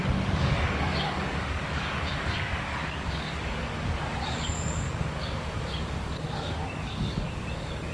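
Small birds chirping: short high calls about every second, over a steady low rumble of wind on the microphone.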